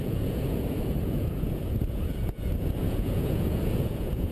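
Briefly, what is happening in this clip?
Airflow buffeting the microphone of a camera on a paraglider in flight: a steady low rumble.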